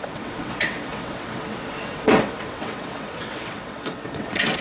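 A light click, then a sharp knock about two seconds in, then small metal tools clinking and rattling against each other near the end.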